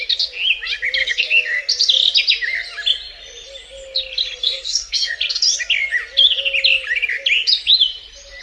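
Garden warbler singing two long, rapid, mellow warbling phrases with a short pause between them. A faint, wavering man-made electro-mechanical hum runs underneath.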